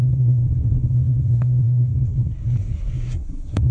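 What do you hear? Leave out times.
Steady low rumble of a car driving, heard inside the cabin.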